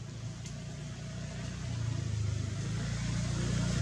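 A low engine hum, growing louder over the last two seconds, with a short faint click about two-thirds of a second in.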